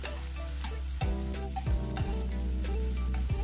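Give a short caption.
Chopped onion, carrot and green bell pepper sizzling in oil in a stainless steel frying pan, with a metal spatula scraping and clicking against the pan as they are stir-fried. A steady low hum runs underneath.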